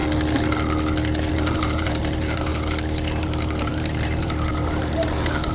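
Spinning reel being cranked to wind in line and retrieve a rig. It makes a steady whirring with small clicks, in a pattern that repeats about once a second with each turn of the handle.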